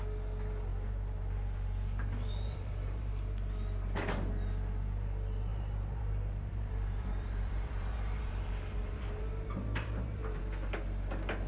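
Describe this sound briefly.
Hitachi hydraulic excavator's diesel engine running steadily with a low drone and a steady higher hum, heard from the operator's cab. Over it come about five sharp knocks and clanks from the bucket and boom as it digs mud out of the ditch.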